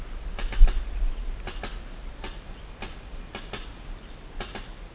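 Scattered paintball fire: sharp clicks, mostly in quick pairs, repeating every half second to a second, then stopping about four and a half seconds in. Low rumbles of wind or handling come at the start and again about half a second in.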